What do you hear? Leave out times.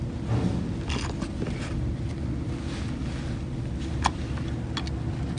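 Scattered small clicks and scrapes of screws being handled and driven with a small screwdriver into the plastic case of a Philips DigiTrak XT Holter monitor.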